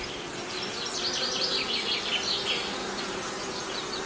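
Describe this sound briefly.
Many honeybees buzzing at the hive entrance: a steady hum of bees landing and taking off.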